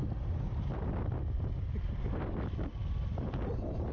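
Loud, steady wind buffeting the microphone of a camera carried on a moving motor scooter, a low rumbling roar that flutters without a break.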